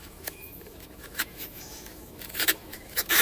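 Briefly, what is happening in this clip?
A large knife chopping and shaving the fibrous green husk of a tender coconut: irregular sharp cuts with pauses between them.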